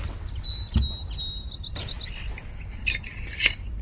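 A Colt LE6940 AR-15 upper receiver is being fitted onto a Colt 901 lower through a conversion block. There is a soft knock about a second in and a few light metal clicks near the end, over a faint high steady chirp in the background.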